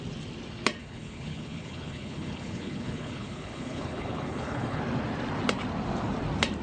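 Metal spoon scraping and clinking against a large steel disco pan while breaking up cooked stingray, with sharp clinks about a second in and three more near the end. A steady low rumble runs underneath.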